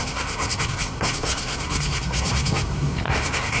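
Stick of soft pastel scratching across textured paper in many quick, faint strokes.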